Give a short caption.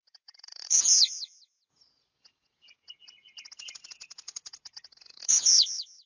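Blue-black grassquit (tiziu) singing.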